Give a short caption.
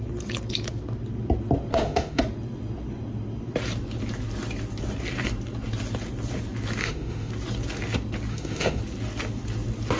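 Rye bread dough being made by hand.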